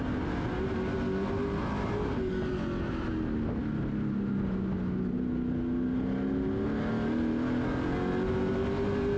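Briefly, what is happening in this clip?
Race truck's engine heard from inside the cockpit while lapping an oval.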